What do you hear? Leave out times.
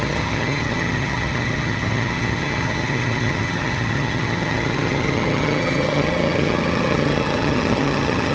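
Motorcycle engine running under way.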